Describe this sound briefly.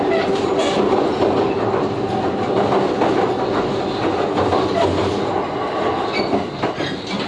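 Running noise heard inside a JR West 227 series electric train: a steady rumble with wheels clicking over the rail joints.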